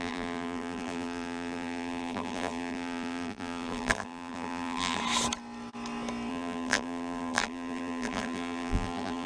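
2004 Comfort Range two-ton heat pump outdoor unit humming steadily in its defrost cycle, the compressor running while the unit steams off its ice. A few sharp ticks are scattered through, and a short rustling burst comes about four and a half to five and a half seconds in.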